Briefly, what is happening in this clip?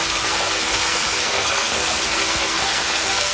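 Small stream trickling and splashing over rocks in a low waterfall, a steady rush of water.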